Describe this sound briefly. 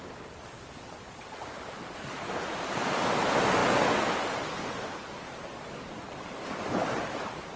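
Ocean surf washing onto a beach.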